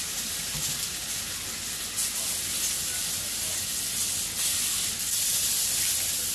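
A steady hiss, with a few brief louder surges of high hiss about one and a half, four, and five seconds in.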